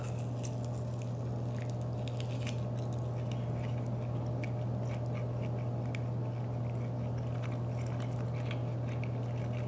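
A person biting into and chewing a sauced bone-in chicken wing, with many small wet mouth clicks and smacks, over a steady low hum.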